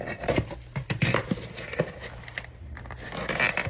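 Hands handling a small cardboard mug box and its packaging: a run of sharp clicks and knocks, the loudest a little over a second in, with a rustle of paper near the end.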